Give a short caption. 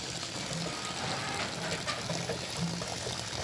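Water pouring steadily from a tipped large plastic jerrycan into a recharge pit.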